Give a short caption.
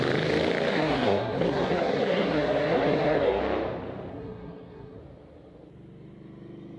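Royal Enfield Interceptor 650's parallel-twin engine breathing through a Zard exhaust.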